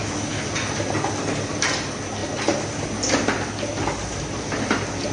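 Chinese-made 16x22 offset printing press running: a steady mechanical hum with sharp clacks from its moving parts, about one or two a second at an uneven spacing.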